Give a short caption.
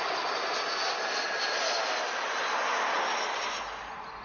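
Jet aircraft on landing approach passing low overhead one after another: an Airbus A319, a Bombardier Learjet.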